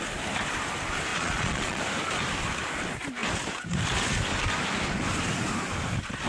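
Wind buffeting the microphone with an uneven low rumble, over a steady hiss from skis gliding through snow.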